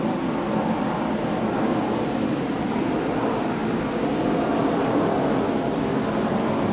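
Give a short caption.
Steady jet aircraft noise passing over the beach, mixed with the wash of surf and wind.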